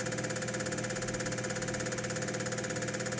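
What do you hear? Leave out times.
Diesel injector test bench running steadily, its drive motor and high-pressure pump giving a constant hum with a steady whine, while two Bosch piezo injectors spray into the collectors. A light, regular pulse runs under the hum.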